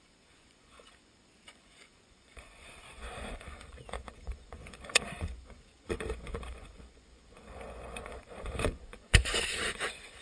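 Handling noise from a camera being moved about: after a couple of quiet seconds, rubbing and scraping against the microphone with low rumbles and a few sharp knocks, the loudest about nine seconds in.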